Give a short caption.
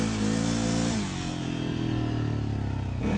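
ATV engine revving up and down in quick, repeated throttle surges.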